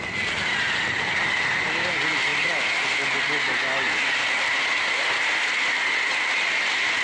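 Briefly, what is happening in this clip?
Aerial fireworks going off continuously: a steady, high, wavering whistle from many whistling effects at once, under a run of bangs and crackles.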